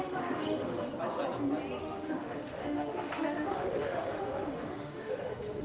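Overlapping chatter of a small group of people talking at once, no single voice clear.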